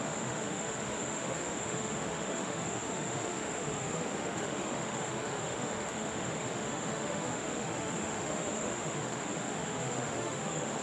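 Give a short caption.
Steady rush of a flowing river, with a constant high-pitched drone of insects over it.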